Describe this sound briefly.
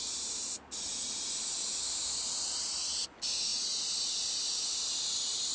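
Dupli-Color Perfect Match aerosol spray paint can spraying onto a car hood: a steady hiss, broken by three brief gaps between passes.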